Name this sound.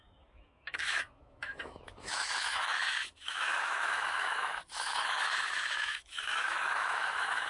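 trowel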